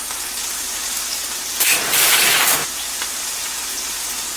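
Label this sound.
rain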